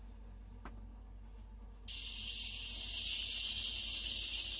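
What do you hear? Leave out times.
Airbrush hissing steadily as it blows air across wet alcohol ink to push the petal outward.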